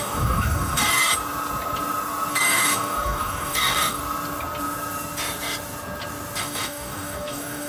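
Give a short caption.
Okamoto Accugar 124N hydraulic surface grinder running with a steady machine hum.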